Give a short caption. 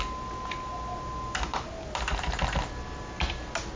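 Typing on a computer keyboard: irregular keystroke clicks in quick, uneven runs.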